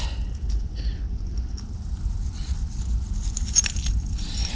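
Fingers scraping and picking loose soil away from a buried glass bottle: faint gritty rustling with a few small clicks, most about four seconds in, over a steady low rumble.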